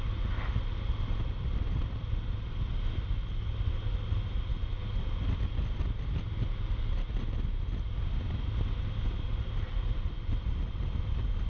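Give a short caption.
2008 Yamaha Roadliner's air-cooled V-twin running steadily at highway cruising speed, heard from the saddle with wind rushing over the microphone.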